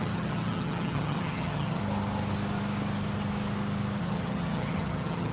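A steady low hum with a faint hiss behind it.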